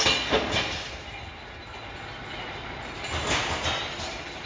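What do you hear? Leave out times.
Steady mechanical rumble and rattle.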